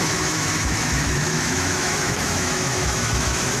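Heavy rain falling with a steady hiss, mixed with car traffic on the wet street: engines running and tyres on the water, with a pickup passing close at the start.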